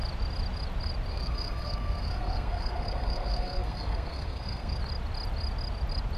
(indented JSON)
{
  "title": "path of seasons, meadow, piramida - april winds, crickets, train, drony",
  "date": "2014-04-14 15:18:00",
  "latitude": "46.57",
  "longitude": "15.65",
  "altitude": "363",
  "timezone": "Europe/Ljubljana"
}